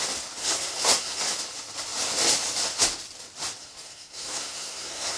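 Tissue paper rustling and crinkling in short irregular bursts as a hand rummages in a box, with one light knock about two and a half seconds in.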